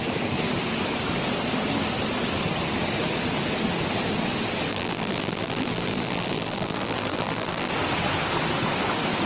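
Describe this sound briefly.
Steady rush of water flowing and splashing over the rocks of a mountain stream, an even wash of noise that holds level throughout.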